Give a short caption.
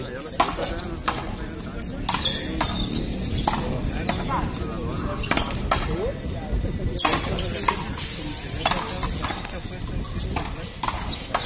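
Frontón rally.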